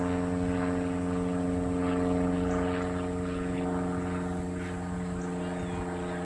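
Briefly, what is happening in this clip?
A steady engine drone, one constant low hum with several overtones, running throughout, with faint voices beneath.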